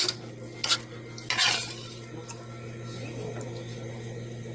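Stir-frying broccoli in a pan: a cooking utensil stirs and scrapes the pan in four short strokes, the loudest right at the start, with a faint sizzle between them.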